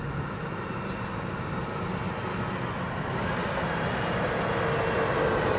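Volvo articulated hauler towing loaded log trailers drives past on a dirt road, its diesel engine running and its big tyres rolling on the gravel. The sound grows steadily louder as it draws near, and a steady whine comes in near the end.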